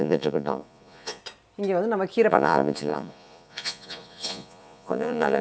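A metal spoon clinking and scraping against a saucepan of boiled lentils, with a woman's voice in between.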